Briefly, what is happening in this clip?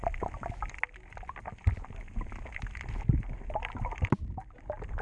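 Water sounds heard through an underwater camera housing as a diver swims: uneven gurgling and rushing with many small clicks and knocks.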